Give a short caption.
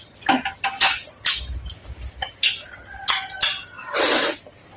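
Close-miked slurping and chewing of instant noodles.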